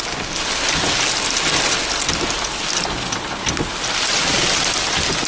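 Wind rushing over the microphone: a steady hiss with a few faint knocks.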